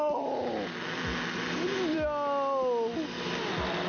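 Countertop blenders running, churning a thick mix of ice cream and cherries, with a steady whir throughout and a whine that slides down in pitch twice.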